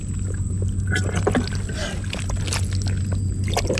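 Hands working in soft wet mud: small squelches and crackles, with one sharp click about one and a half seconds in, over a steady low rumble.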